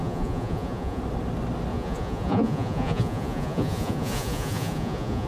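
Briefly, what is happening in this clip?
Steady low rumble of a motor vehicle's engine running.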